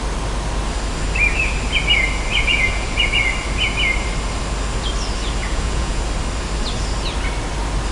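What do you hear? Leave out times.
Songbirds singing.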